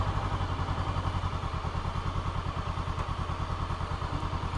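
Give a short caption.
Honda CBR500R's parallel-twin engine running close to the tank-mounted microphone with wind noise, rising in pitch a few times as the bike accelerates.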